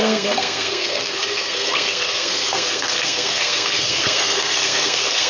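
Pieces of coated fish frying in hot oil in a non-stick wok, a steady sizzle, with a wooden spatula stirring and scraping the pan that makes small clicks.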